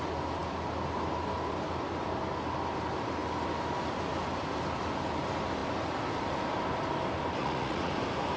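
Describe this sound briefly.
A passing bulk cargo ship's engine and propeller running.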